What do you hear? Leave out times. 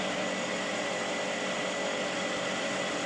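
Electric rotary hammer drill boring into concrete with a carbide bit, running steadily.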